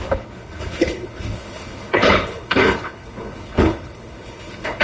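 Cookware and utensils being handled in a kitchen: a handful of short clatters and knocks, the loudest about two seconds in, with others near three, four and five seconds.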